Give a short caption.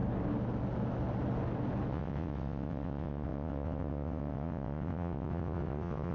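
Paramotor engine and propeller running steadily in level flight: a loud, even drone.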